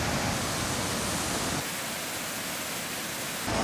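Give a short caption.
Waterfall rushing, a steady dense sound of falling water.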